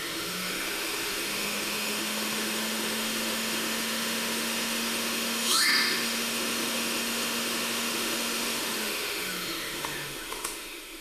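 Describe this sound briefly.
Plastic clicks and knocks as toy kitchen pieces are handled and fitted together.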